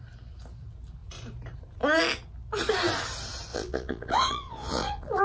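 Muffled, wordless voices from mouths stuffed with marshmallows. About one and a half seconds in there is a short cry that rises in pitch, then a breathy puff of air, then wavering, moan-like laughter toward the end.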